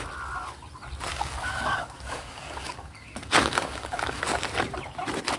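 Chickens clucking, with short calls early on, and scuffing and rustling sounds coming in from about three and a half seconds in.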